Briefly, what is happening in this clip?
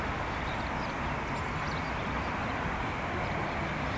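Steady, even rumble of an Airbus A319's jet engines on distant final approach, with a few faint high chirps over it.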